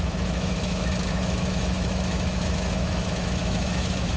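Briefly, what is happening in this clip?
CSX GE ES40DC diesel-electric locomotive passing slowly at close range, its twelve-cylinder GEVO engine running with a steady low drone.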